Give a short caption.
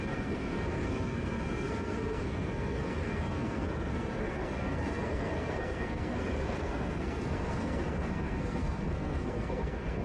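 Freight train of tank cars and boxcars rolling past close by, a steady rumble with the clatter of its wheels over the rail joints. A few steady high tones run above it throughout.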